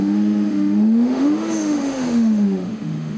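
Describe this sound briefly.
Toyota Supra Twin Turbo's inline-six engine revved in a few throttle blips, its pitch rising and falling.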